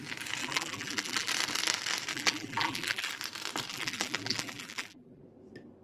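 Rice and zucchini fritters shallow-frying in hot oil in a pan: a dense sizzle full of crackles and pops, which cuts off about four and a half seconds in.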